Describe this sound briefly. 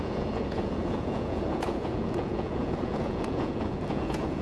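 Tennis racket strikes on the ball.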